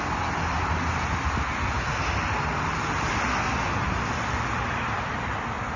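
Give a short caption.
Steady road traffic noise.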